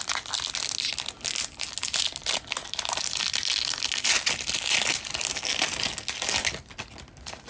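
Foil wrapper of an O-Pee-Chee Platinum hockey card pack being torn open and crinkled by hand: a dense, crackly rustle of foil that stops about a second before the end.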